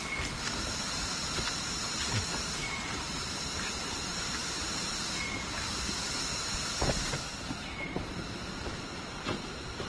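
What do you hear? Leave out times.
Rushing water of a forest stream and waterfall, a steady hiss.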